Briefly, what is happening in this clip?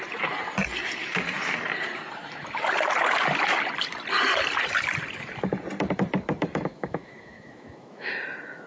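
Kayak paddle strokes splashing and dripping water at an irregular pace.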